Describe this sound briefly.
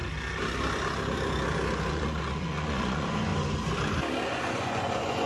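Corded power saw running and cutting through the sheet-metal roof pillar of a car body, a steady loud mechanical buzz of motor and blade on metal.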